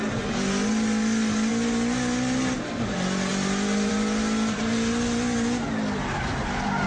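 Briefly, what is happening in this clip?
Drift car engines revving hard up and down, with tyres squealing and skidding through slides.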